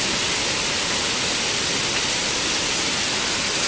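Heavy downpour of rain mixed with hail falling on streets, cars and grass, a steady dense hiss with no let-up.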